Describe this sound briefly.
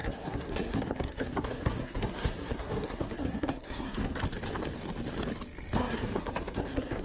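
Mountain bike riding over a rocky trail covered in dry fallen leaves: the tyres crunch through the leaves and the bike rattles and clatters over the rocks in a steady, dense run of irregular knocks.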